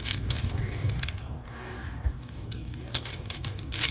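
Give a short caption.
Plastic 4x4 speed cube being turned by hand, its layers giving runs of quick clicks and clacks.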